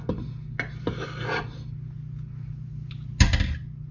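Food being scraped off a wooden cutting board into a stainless steel pot, a run of short rasping strokes, followed near the end by a few loud knocks.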